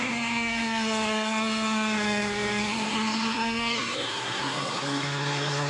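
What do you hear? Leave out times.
A thickness planer planing a wooden slab. The motor's whine sits lower while the board is feeding through.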